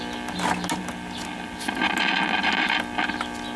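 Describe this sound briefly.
Vintage tube AM radio humming steadily through its speaker, a hum that the restorer later puts down to an open filter capacitor.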